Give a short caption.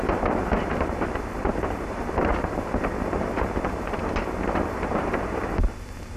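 Irregular sharp knocks and pops over a steady hiss.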